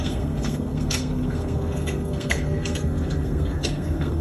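A vizsla licking and lapping water from the mouth of a small plastic water bottle: faint, irregular wet clicks of tongue on plastic, a few a second.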